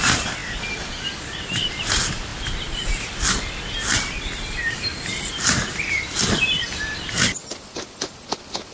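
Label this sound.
shears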